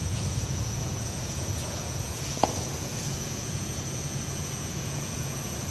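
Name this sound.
machinery hum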